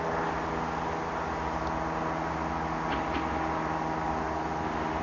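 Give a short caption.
Diesel freight locomotive engines running steadily, a low, even droning hum with no change in pitch.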